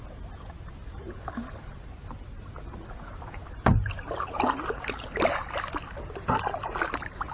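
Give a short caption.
Kayak paddle strokes in calm water: the blades dipping and pulling with drips and small splashes over a low wash of water.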